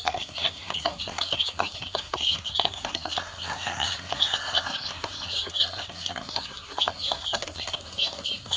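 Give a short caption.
A flock of baby chicks peeping constantly as they feed.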